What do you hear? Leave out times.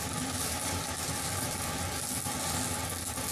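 Salt-crusted, skewered sweetfish (ayu) sizzling and crackling as they grill on a wire mesh rack.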